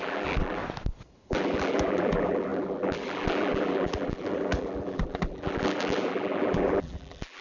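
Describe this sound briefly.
Firecrackers and fireworks going off: many sharp bangs and pops scattered irregularly over a hissing crackle that swells and dies away several times.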